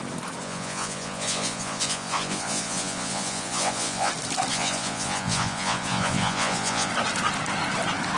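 Akita puppy and small Chihuahua-type dog playing on wood-chip mulch: many quick paw steps crunching and scuffling in the chips, with a few short, high dog sounds.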